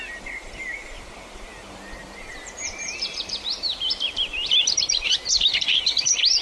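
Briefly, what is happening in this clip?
Small birds chirping and twittering in quick clusters of high chirps.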